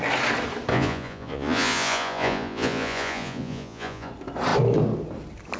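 A steel scribe scraping along a flat sheet-metal blank in several slow strokes, scratching a layout line one inch in from the edge, with a few light metallic clicks between strokes.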